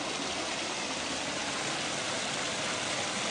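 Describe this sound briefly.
Steady rush of water running over the overflow edge of an infinity pool.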